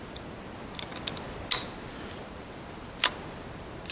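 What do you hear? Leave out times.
Sharp metallic clicks of a .22 LR rifle being loaded by hand: cartridges pressed into the magazine and the magazine worked into the rifle.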